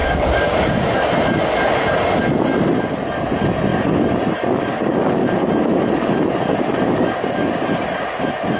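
Norfolk Southern diesel locomotives, a GE Dash 9 leading, passing close by: a continuous engine rumble mixed with the noise of wheels rolling on the rails. The sound changes abruptly near three and a half seconds in, losing much of its hiss.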